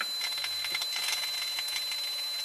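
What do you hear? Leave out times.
Scattered sharp clicks and rattles of a screwdriver, screws and metal ceiling-fan parts being handled as the fan is taken down.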